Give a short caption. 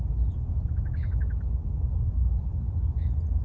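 Birds calling over a steady low rumble.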